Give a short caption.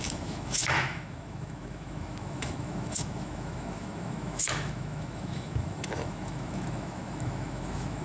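Chef's knife slicing through a block of white radish (daikon), each cut ending with the blade knocking against a wooden cutting board.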